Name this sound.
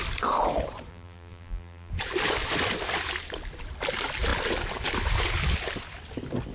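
fish splashing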